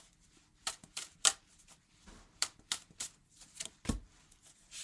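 A deck of tarot cards being shuffled by hand: irregular sharp snaps and taps of the cards, with a louder low thump about four seconds in.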